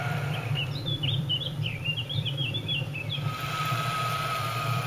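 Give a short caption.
Electric motors and gearboxes of radio-controlled scale crawler trucks whining as they crawl slowly over rough ground.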